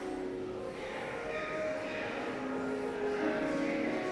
Church St, Folkestone, Regno Unito - GG Folkestone Parish Church of St Mary and St Eanswythe-190524-h19